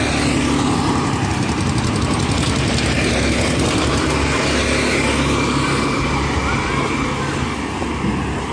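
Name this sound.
motor scooter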